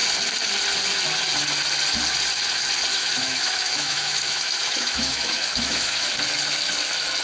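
Crushed garlic and tomato paste sizzling steadily in hot oil in a small stainless-steel pot.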